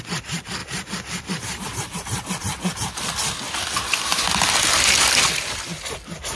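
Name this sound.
hand saw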